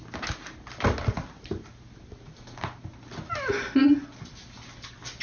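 Kitten pawing and scratching at a corrugated-cardboard scratch pad and a corded toy mouse: scattered light taps and scratches. A short falling vocal sound about three and a half seconds in.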